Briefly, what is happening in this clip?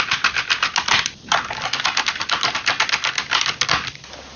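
Rapid light clicking and rattling of metal parts being handled.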